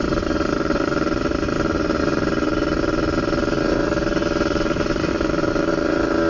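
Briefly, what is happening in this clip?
Kawasaki Ninja 150 RR's two-stroke single-cylinder engine under way, its pitch climbing several times as it revs up through the gears, with short dips at the gear changes. Steady wind noise runs underneath.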